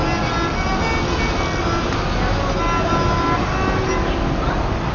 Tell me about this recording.
The elderly in the singing outside the MRT station, Sony PCM D50 + Soundman OKM II